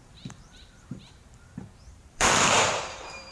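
A single pistol shot from a Rock Island Armory 1911, sudden and loud, about two seconds in, with a short echo dying away over about a second.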